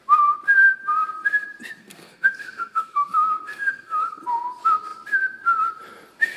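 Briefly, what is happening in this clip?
A person whistling a tune of short notes that step up and down.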